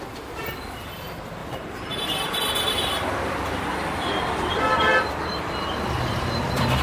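Street traffic noise with a short vehicle horn toot about four and a half seconds in, after a higher pitched beep around one and a half to two and a half seconds in.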